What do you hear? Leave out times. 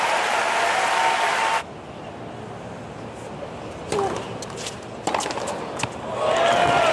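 Tennis rally on a hard court.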